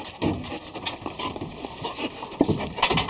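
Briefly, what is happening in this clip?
A 10-month-old Akita dog panting and scuffling as it playfully mouths at a person's hand, with scattered knocks, scrapes and the pattering of paws.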